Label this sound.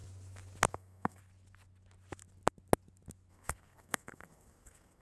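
handling noise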